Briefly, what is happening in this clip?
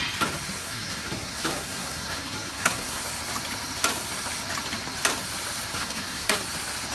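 Rotary coffee capsule filling and sealing machine running.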